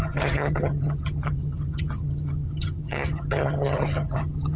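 Close-miked chewing and biting of crisp food in irregular crunchy strokes, with one sharp click near the end.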